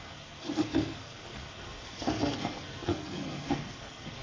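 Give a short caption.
Hand tubing cutter being turned around copper tubing, with scraping stretches as it cuts, and clicks and knocks of the tool, copper pipe and copper elbow fittings being handled on a wooden board.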